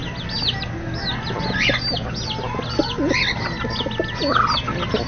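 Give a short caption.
Backyard chickens calling.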